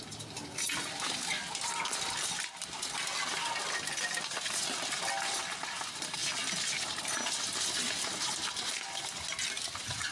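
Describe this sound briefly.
Live rice field crabs scrabbling and clicking against the inside of an aluminium basin, a dense run of small scratches and taps, with metal tongs clinking on the rim as crabs are dropped in.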